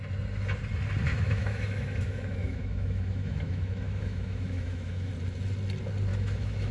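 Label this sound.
diesel engine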